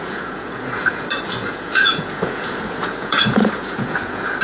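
Metal fork clinking and scraping against a dinner plate: a few short, sharp clinks spread through a quiet pause while eating.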